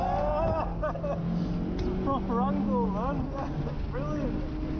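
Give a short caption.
Mazda MX-5 NC's four-cylinder engine held high in the revs on track.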